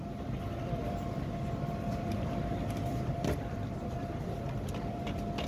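MTR M-Train standing at a platform with its doors open: a steady low rumble from the train and station, with a faint continuous tone and one sharp click about three and a half seconds in.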